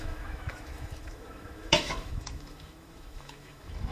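Cat feeding dishes being handled, with one sharp clink about two seconds in and fainter knocks around it.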